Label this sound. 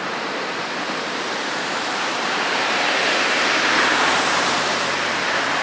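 cat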